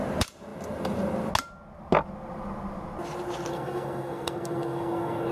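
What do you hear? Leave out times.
About four sharp cracks from a CO2 air pistol firing .177 pellets at a glass beer bottle.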